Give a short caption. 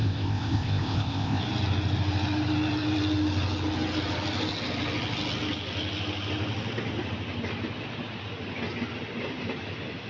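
Diesel locomotive of an express passenger train approaching, its low engine hum growing steadily louder as it nears.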